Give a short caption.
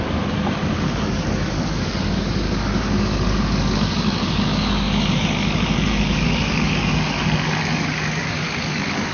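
A motor vehicle's engine running with a steady low hum, over the constant rush of wind on the microphone while cycling.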